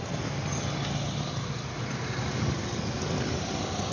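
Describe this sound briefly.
Busy city street traffic heard from among it: motorcycles, cars and auto-rickshaws running close by in a steady mix of engine and road noise.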